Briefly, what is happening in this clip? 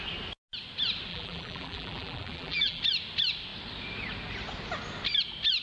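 Waterfowl on a lake honking.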